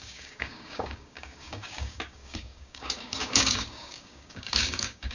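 A hardcover sketchbook being opened and handled on a wooden desk: a few soft knocks in the first couple of seconds, then two papery swishes as the pages are turned and pressed flat, one past the middle and one near the end.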